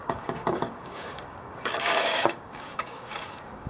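Bricklaying trowel working mortar on the lintel and against the bricks: a run of short clicks and scrapes, with a louder scrape lasting about half a second near the middle.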